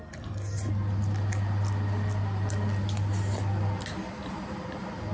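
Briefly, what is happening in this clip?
Close-miked chewing of boiled yam: soft wet mouth sounds and light clicks.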